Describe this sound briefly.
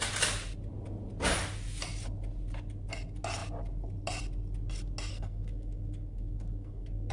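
Rice being spread and pressed by hand into a cooking pot: soft, scattered rustles and scrapes over a steady low hum.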